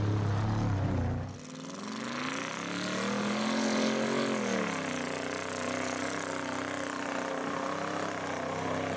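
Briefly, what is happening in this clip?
Pickup truck's engine running hard through a mud bog.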